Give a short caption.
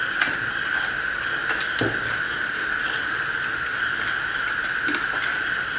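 Two people eating by hand: chewing, with scattered small clicks and taps from fingers, food and plates, over a steady high hiss.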